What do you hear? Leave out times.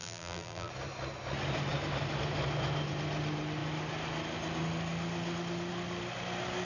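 Turbocharged diesel pulling tractors running at full power under sled load.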